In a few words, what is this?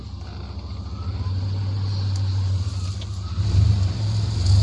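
pickup truck engine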